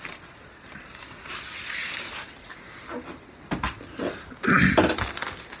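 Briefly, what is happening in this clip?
A vinyl LP and its paper inner sleeve being handled and slid out of the cardboard jacket: soft rustling of paper with a few light knocks.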